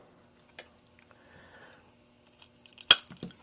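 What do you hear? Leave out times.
Small hand tools and a bamboo skewer being handled on a hobby workbench.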